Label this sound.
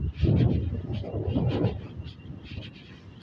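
crossing signal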